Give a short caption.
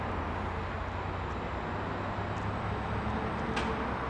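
Urban road traffic with a heavy vehicle's engine running close by.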